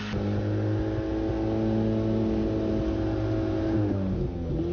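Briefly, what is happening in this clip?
Suzuki Vitara 4x4's engine revving hard off-road.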